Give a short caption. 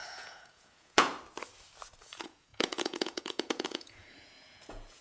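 Hands handling a cardboard blush palette box.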